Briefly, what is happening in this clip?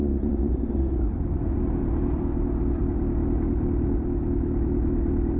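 Kawasaki Z900 inline-four engine running through an aftermarket exhaust while riding.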